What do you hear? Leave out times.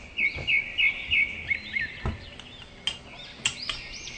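Birds chirping and twittering continuously in the background, with a few light knocks and taps from dough being rolled out with a rolling pin on the counter.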